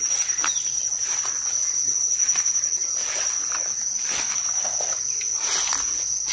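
Insects trilling steadily at one high pitch, with soft footsteps swishing through wet grass.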